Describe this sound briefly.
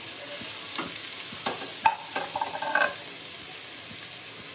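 Chopped onions sizzling in hot mustard oil in a nonstick frying pan, stirred with a wooden spatula that scrapes through them.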